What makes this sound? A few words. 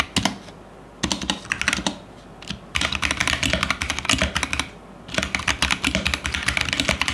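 mechanical keyboard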